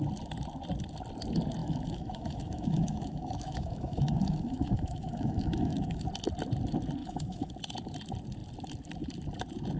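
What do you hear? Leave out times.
Water heard from an underwater camera.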